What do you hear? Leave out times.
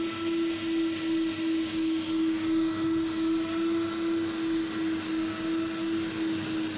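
Commercial wet-dry vacuum motor running steadily, a continuous hum and whine over a rushing hiss, as its hose tool is worked across office carpet to suck it out during carpet cleaning.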